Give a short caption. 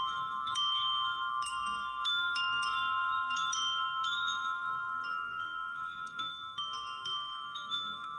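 Chimes ringing: many overlapping struck notes that ring on, over a few held tones.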